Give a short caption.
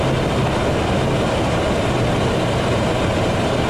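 Steady cockpit noise of a Cessna Citation business jet on final approach with gear and flaps down: an even rush of engine and airflow with a low hum underneath.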